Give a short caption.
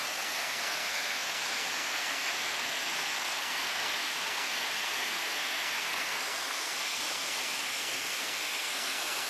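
Waterfall pouring into a rocky plunge pool.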